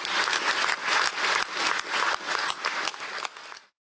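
Audience applauding, a dense patter of many hands clapping that thins out near the end and then cuts off abruptly.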